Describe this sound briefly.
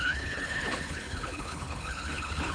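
Electric motor and gear drivetrain of a radio-controlled scale rock crawler whining as it climbs rock, the pitch rising and falling with the throttle.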